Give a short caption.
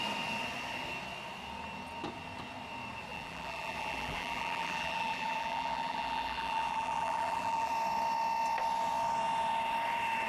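Countertop food processor motor running at a steady high whine, grinding the kibbeh mixture so it comes out very smooth.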